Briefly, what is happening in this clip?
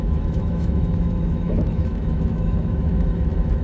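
Jet airliner engines and rolling noise heard inside the cabin over the wing as the plane moves along the ground before takeoff. It is a steady, loud low rumble with faint steady whining tones above it.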